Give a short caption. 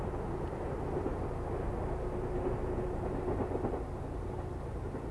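Electric train running on the tracks, heard at a distance: a steady low rumble.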